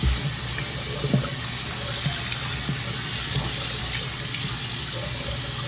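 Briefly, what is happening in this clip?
Bathroom sink faucet running steadily, its stream splashing over a wet puppy and into the basin as it is rinsed by hand.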